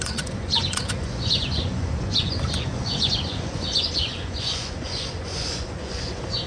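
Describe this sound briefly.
Birds chirping and singing.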